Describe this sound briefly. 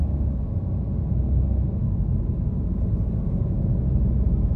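A car driving on a city street.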